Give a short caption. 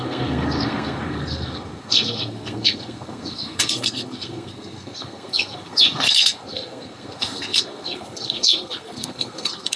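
Eurasian tree sparrows chirping in many short, repeated high calls while feeding.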